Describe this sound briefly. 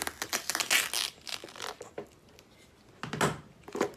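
Stiff clear plastic packaging being handled and opened: irregular crinkling and clicking.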